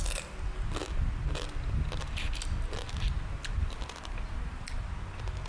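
Close crunching and chewing of crisp food, a piece of pickled crab bitten through: a run of sharp, irregular crunches that thin out towards the end.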